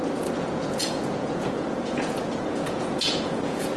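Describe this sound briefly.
Close-up eating sounds: wet squishing and chewing of lobster meat, broken by sharp clicks and cracks of lobster shell being picked apart by hand.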